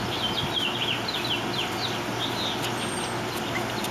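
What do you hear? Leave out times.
Small songbirds chirping in the background.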